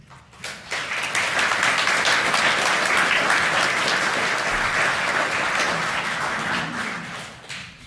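Congregation applauding. The clapping swells up about a second in, holds steady, and dies away near the end.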